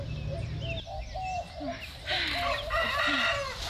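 A rooster crows one long call about two seconds in, among short clucking notes from chickens.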